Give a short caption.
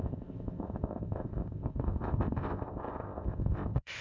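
Hurricane wind buffeting the microphone in heavy, rumbling gusts.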